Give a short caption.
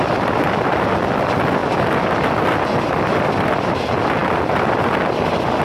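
Steady rush of wind and wheel-on-rail rolling noise from a passenger train running at speed, heard from a window or door with wind buffeting the microphone.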